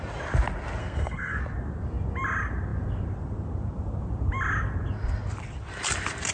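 A crow cawing three times, each call short and harsh. A sharp click near the end is the loudest sound.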